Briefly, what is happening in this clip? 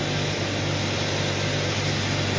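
A steady machine-like hum over a wash of noise.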